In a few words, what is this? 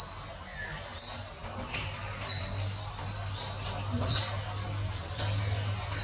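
bird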